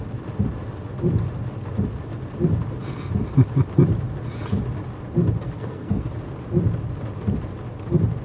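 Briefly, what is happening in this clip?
Heavy rain falling steadily.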